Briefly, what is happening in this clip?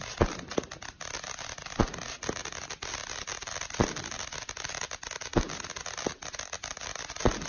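A ground firework cake hissing and crackling steadily as it sprays a fountain of sparks.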